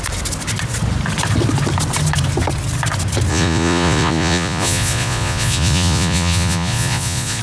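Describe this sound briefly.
Irregular metal clicks, taps and knocks of hand tools and engine parts being handled as a motorcycle's generator cover area is opened up for cleaning, over a low hum.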